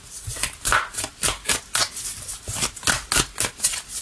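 A deck of tarot cards being shuffled by hand, a crisp flick of cards about three times a second.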